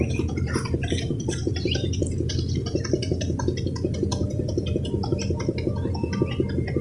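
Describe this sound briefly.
Diesel engine of a Nautitech 48 sailing catamaran motoring, a faint low steady rumble with a rapid even pulse, with scattered small clicks above it.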